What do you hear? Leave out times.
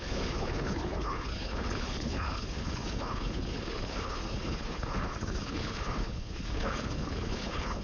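Commencal Meta HT hardtail mountain bike descending a rough trail: wind rushing over the microphone, with the bike's chain and frame rattling in repeated short clatters over the bumps.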